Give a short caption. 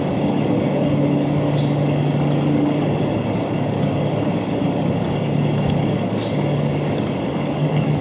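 Steady low mechanical drone over constant rumbling noise, with a hum that drops in and out.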